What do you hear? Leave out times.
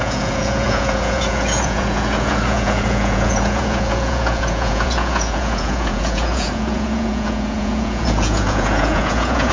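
Diesel engines of heavy earthmoving machinery running. The engine hum shifts between steady levels several times, with a few sharp clicks.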